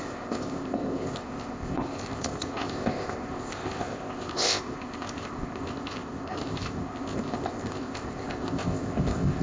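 Fat-tyre bicycle rolling along an asphalt path: a steady rumble and hum from the wide tyres, with scattered small clicks and rattles from the bike and a brief hiss about four and a half seconds in.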